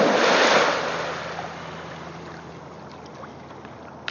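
A big splash as a dog leaps into the river, the churned water washing and settling over the next couple of seconds as the dog swims off. A short sharp click near the end.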